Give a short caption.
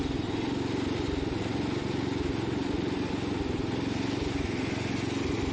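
Riding lawn tractor's small engine running steadily as the tractor is driven over grass.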